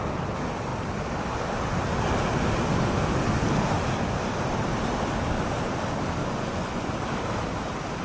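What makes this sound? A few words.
sea waves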